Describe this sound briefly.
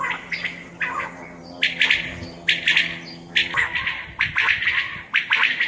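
Common quail calling.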